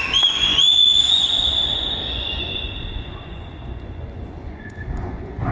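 A high, shrill whistle that slides up in pitch, holds for about a second and fades out, following a few shouts at the start.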